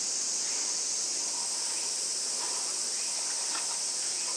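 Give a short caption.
Steady, high-pitched chorus of summer insects, with faint short chirps now and then.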